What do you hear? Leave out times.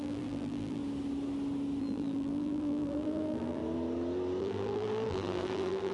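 Ferrari 488 Pista's twin-turbo V8 through a Novitec Inconel exhaust with sport catalysts and the exhaust valves open, accelerating hard: the note climbs steadily and drops sharply with each upshift.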